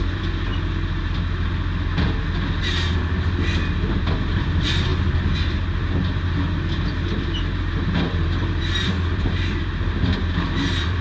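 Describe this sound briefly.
Posch SmartCut 700 firewood saw running steadily off the tractor.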